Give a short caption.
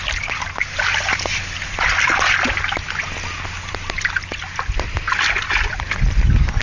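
Hands squelching and splashing in wet mud and shallow muddy water while groping for fish in a hole, with many small wet slaps and clicks.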